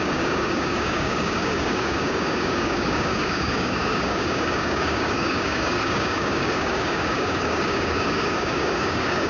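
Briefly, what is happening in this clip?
Motorcycle underway at a steady speed: a constant engine drone mixed with wind rush on the microphone.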